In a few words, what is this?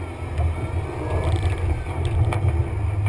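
off-road vehicle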